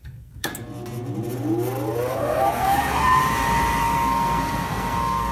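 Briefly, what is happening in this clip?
A 2003 Goodman 80% gas furnace's draft inducer motor clicks on and spins up.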